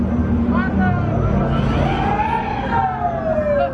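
Riders on a swinging pendulum fairground ride screaming, several long cries that rise and fall in pitch and overlap, the longest about two seconds in, over a steady low drone.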